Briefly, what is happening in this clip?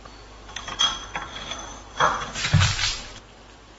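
Small metal parts and tools being handled: scattered light clicks and metallic clinks.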